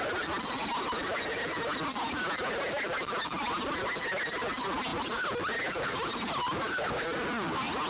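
Electric guitar played as a chaotic noise freakout: a dense, unbroken wall of noise at a steady level, with many short squealing notes sliding up and down.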